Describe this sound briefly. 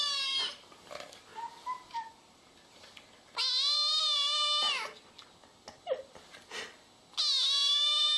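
Kittens meowing.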